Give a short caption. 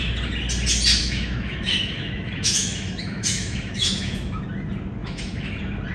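Birds chirping.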